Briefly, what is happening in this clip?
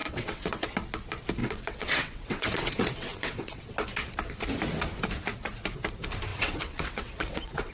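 Coturnix quail pecking rapidly at grain weevils and feed in a shallow plastic tray.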